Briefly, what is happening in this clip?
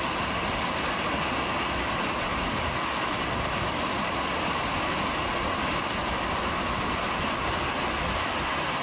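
Man-made waterfall pouring down stepped rock ledges: a steady, unbroken rush of falling water.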